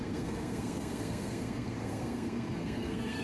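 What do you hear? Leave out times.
NJ Transit double-deck passenger train rolling past with a steady rumble of wheels on track.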